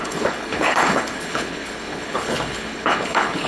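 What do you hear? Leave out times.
Metal spoon stirring thick black royal icing in a bowl, knocking and clinking against the bowl's sides at irregular intervals with wet scraping between.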